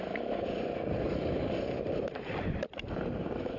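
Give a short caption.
Skateboard wheels rolling and carving over a concrete bowl, heard close up, a steady rolling rumble that rises and dips with speed. It is broken a few times by sharp knocks from the board.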